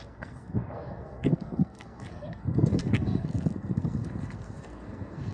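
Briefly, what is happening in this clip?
Indistinct voices in several short bursts, with sharp clicks and knocks scattered throughout.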